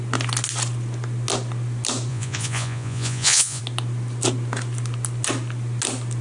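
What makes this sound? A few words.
slime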